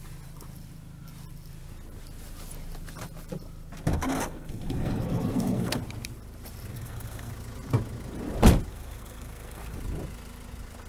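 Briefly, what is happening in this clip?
Opel Vivaro's 1.9 CDTI four-cylinder turbodiesel running with a steady low hum.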